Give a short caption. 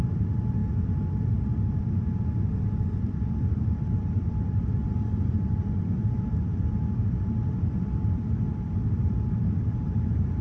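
Steady drone of a Boeing 787 Dreamliner heard inside the cabin: deep engine and airflow noise with a faint high whine held at one pitch throughout.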